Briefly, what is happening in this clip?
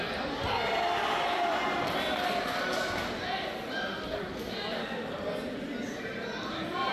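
Voices and chatter of spectators in a large gym.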